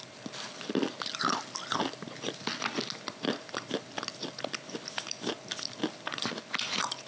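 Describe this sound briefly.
Close-miked biting and chewing of a hard grey block.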